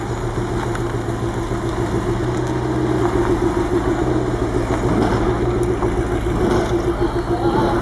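V8 engine of a Mercedes-Benz CLK 63 AMG Black Series Formula 1 safety car running at low revs as the car rolls slowly past, a steady engine note that gets a little louder partway through.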